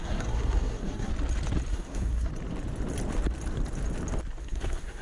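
Gravel bike descending a rocky dirt trail: tyres crunching over gravel and the bike rattling over rocks, with heavy wind rumble on the handlebar-mounted microphone.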